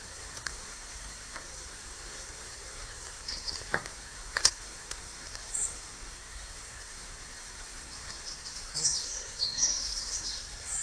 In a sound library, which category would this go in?
Soundscapes > Nature